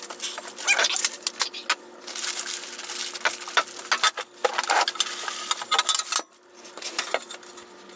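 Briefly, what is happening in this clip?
Screwdriver driving screws into the steel frame of an IKEA VITTSJÖ laptop table, with irregular metallic clicks, scrapes and rattles as the tool and hardware knock against the tubing.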